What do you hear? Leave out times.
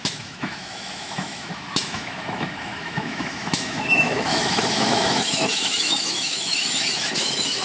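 GWR 4300 class 2-6-0 steam locomotive No. 5322 hissing steam from its open cylinder drain cocks as it moves off.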